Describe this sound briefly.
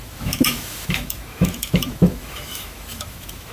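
A few knocks as the steel cleaver blade is handled at a bench vise. After a short break, a hand drill fitted with an abrasive disc grinds the flat of the blade.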